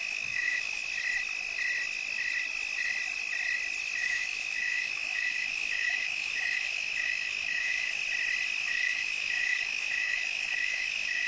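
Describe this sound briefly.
Night chorus of insects: a steady high-pitched trill.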